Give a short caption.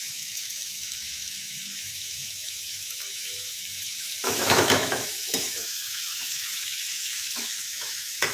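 Chicken pieces with lemongrass, ginger and garlic sizzling in hot oil in a frying pan.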